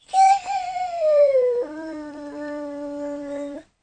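A toddler's long drawn-out wail: a high cry that slides down in pitch, then drops suddenly to a lower note held steady for about two seconds before stopping.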